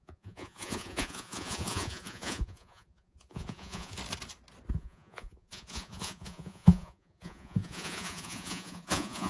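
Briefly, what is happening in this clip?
Tissue paper rustling and crinkling in stretches as the sneakers are lifted out of their box and handled, with a couple of dull thumps.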